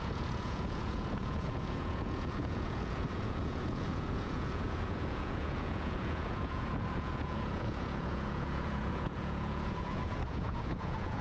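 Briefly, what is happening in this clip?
Rental race kart's motor running hard on track, its whine slowly rising and falling in pitch as the kart speeds up and slows through the corners, over a steady rushing noise.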